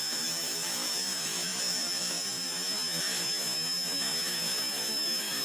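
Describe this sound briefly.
Lit fuse of a mercun bola ball firecracker burning down: a steady hiss with a thin, constant high whine through it.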